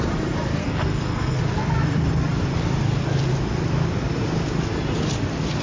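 Outdoor ambience: a steady, high-pitched insect drone over a low rumble that swells in the middle, with a few faint ticks.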